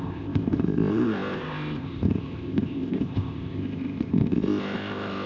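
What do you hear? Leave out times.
KTM 300 XC-W TPI two-stroke enduro engine being ridden hard, revving up and dropping back over and over.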